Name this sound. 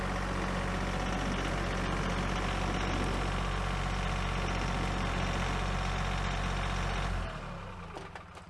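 tractor engine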